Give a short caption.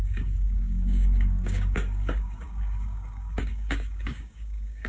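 A deck of oracle cards being shuffled and handled: light clicks and rustles throughout.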